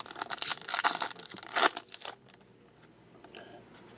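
Foil trading-card pack wrapper being torn open and crinkled, a dense run of rustling for about two seconds, then much quieter.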